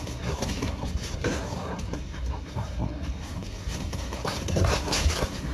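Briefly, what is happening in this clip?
Two dogs play-fighting, a white adult dog and a small brown puppy wrestling, with irregular scuffles and short dog noises throughout.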